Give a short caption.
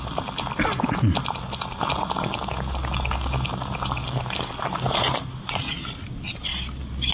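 Thick butter chicken sauce simmering in a small pot on a canister gas stove, bubbling and popping steadily.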